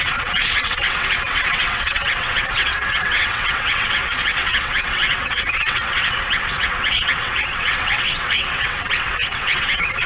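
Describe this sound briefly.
Dense outdoor chorus of insects: a steady high shrill with rapid chirping underneath, unbroken throughout.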